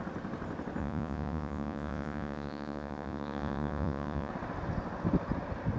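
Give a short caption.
Distant small narrow-gauge train running along the line, a steady rumble from the locomotive and its coaches, with wind buffeting the microphone.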